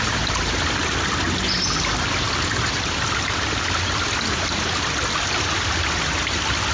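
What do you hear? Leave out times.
Shallow forest creek trickling over flat rock ledges: a steady, faint babble of running water.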